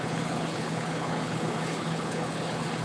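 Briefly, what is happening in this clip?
Whirlpool-built Hampton Bay 25-pint dehumidifier running steadily: its reciprocating compressor hums under the rush of the fan drawing air through the coil. The compressor is still building head pressure after start-up, its power draw slowly climbing.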